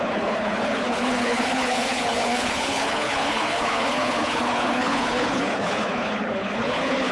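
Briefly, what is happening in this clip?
Two dirt-track midget race cars running at full throttle side by side, a loud continuous engine sound whose pitch keeps rising and falling as the drivers lift and get back on the throttle through the turns.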